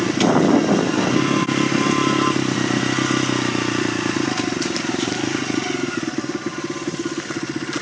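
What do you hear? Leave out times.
Dirt bike engine running under way on a gravel road, heard close up from the rider's position.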